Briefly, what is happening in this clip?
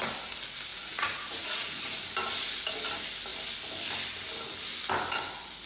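Shallots, green chillies and curry leaves sizzling steadily in sesame oil in a kadai, while a steel spatula stirs them.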